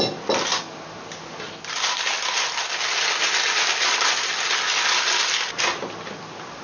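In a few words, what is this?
plastic film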